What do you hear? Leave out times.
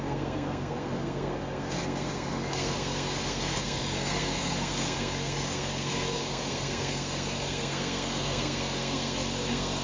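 Industrial robot work cell running with a steady mechanical hum and a few scattered clicks.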